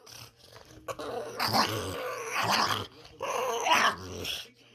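Boston terrier growling and grumbling in gremlin-like noises: two long bouts, the first about a second in and lasting about two seconds, the second shorter, with softer grumbles before them.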